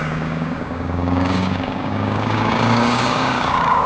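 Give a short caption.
Scania V8 trucks with open exhaust pipes pulling away and driving past, loud, the engine note rising and dropping several times.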